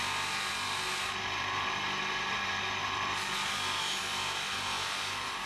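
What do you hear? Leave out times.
A motor-driven buffing wheel runs steadily while a small lighter part is pressed against it and rubbed.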